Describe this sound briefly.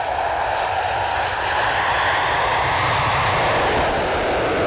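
CF-18 Hornet's twin jet engines in afterburner during a takeoff and steep climb: loud and continuous.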